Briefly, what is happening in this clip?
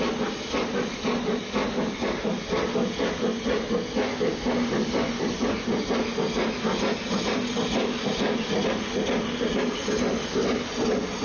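BR Standard Class 4MT 4-6-0 steam locomotive no. 75078 pulling a train of coaches.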